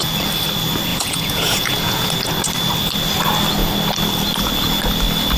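A person chewing food close to the microphone, with irregular wet smacks and clicks, over a steady faint high tone and low hum.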